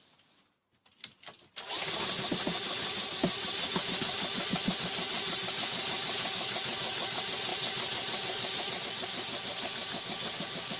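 Cordless drill running at a steady speed, turning a five-gallon bucket power sifter, with the stones inside knocking around as the bucket tumbles. It starts about one and a half seconds in and cuts off suddenly near the end.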